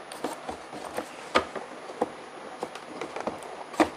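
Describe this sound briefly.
Hard plastic clicks and knocks as the brush guard is handled and fitted back onto the underside of an upright vacuum cleaner.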